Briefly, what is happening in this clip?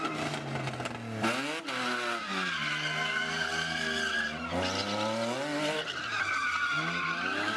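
BMW E36 3 Series drifting in tight donuts, its engine revving up and down again and again as the throttle is worked, over continuous tyre squeal from the spinning rear wheels.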